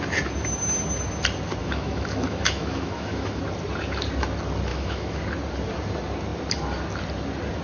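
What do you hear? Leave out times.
A person chewing a mouthful of rice and side dishes, with scattered small clicks throughout, over a steady low hum.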